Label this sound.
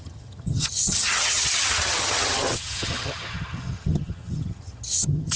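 rocket motor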